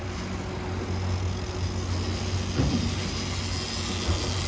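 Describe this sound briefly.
A boat's engine running steadily while the boat is underway, a constant low hum over the rush of water along the hull.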